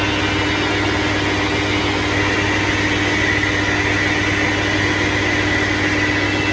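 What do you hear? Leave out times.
Manual metal lathe running steadily while a tool turns a billet aluminium part, with a constant motor and gear hum.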